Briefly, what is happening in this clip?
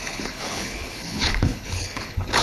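A uPVC patio door being handled by its lever handle: a few separate sharp clicks and knocks from the handle, latch and frame.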